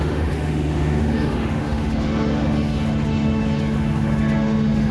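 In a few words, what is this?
pouring soil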